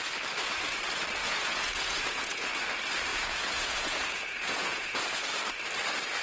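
A plastic zip-lock bag crinkling and rustling as it is shaken, with breadcrumbs and small fish fillets tumbling inside to coat them.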